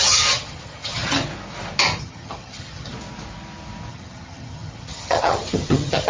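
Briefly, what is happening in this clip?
Metal spatula scraping and stirring peanuts around a large aluminium wok in quick, irregular strokes, over the sizzle of peanuts frying in oil.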